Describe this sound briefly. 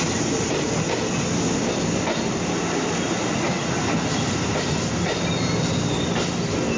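Electric train pulling in at low speed, its wheels knocking over rail joints and points.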